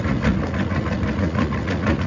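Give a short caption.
Motor-driven meat grinder running steadily while its auger crushes chalk into powder: a constant low motor hum under a dense, even crackle of grinding.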